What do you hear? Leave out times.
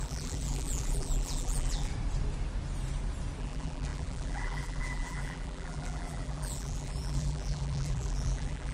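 Outdoor ambience by a creek: a steady low rumble.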